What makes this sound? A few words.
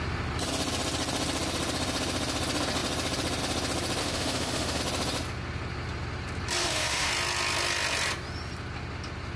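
power tool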